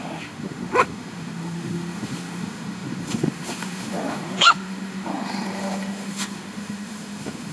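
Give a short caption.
Small dogs at play.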